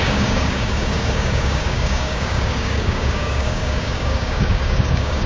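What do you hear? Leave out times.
Narrow-gauge diesel shunting locomotive running as it moves slowly away.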